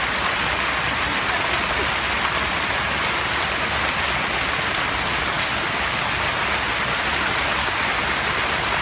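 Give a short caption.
Steady rain falling on a waterlogged rice paddy and the trees around it: an even, unbroken hiss.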